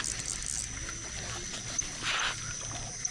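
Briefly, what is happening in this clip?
Outdoor riverbank ambience.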